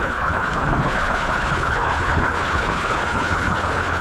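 Steady rush of water running down a waterslide's flat runout channel.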